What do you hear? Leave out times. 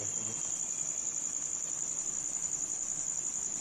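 An insect's steady high-pitched trill, pulsing rapidly without a break.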